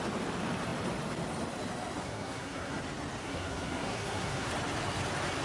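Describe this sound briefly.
Small family roller coaster train running along its steel track in a steady rumble, with a few short shouts from the riders now and then.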